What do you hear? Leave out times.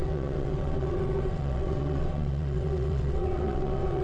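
Cat 289D3 compact track loader's diesel engine running steadily under load, with a steady hydraulic whine, heard from inside the cab while the bucket pushes through brush and dirt.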